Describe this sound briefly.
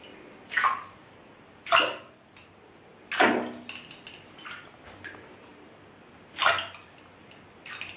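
Water plopping and splashing in a filled bathtub as a small plastic fishing lure is pulled through it on a rod: about twenty short, sharp plops at irregular intervals, some with a brief ringing pitch.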